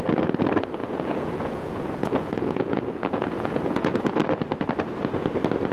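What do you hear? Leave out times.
Aerial firework shells bursting in a continuous barrage: a rapid series of bangs and crackles over a steady rumble, with no pause.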